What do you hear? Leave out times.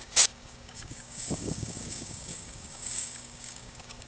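Metal file scraping a lead-acid battery terminal clean.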